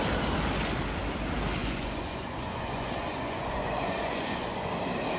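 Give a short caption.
Pair of Class 33 diesel locomotives hauling a passenger train past at speed. The engines build up as they approach and are loudest as they pass.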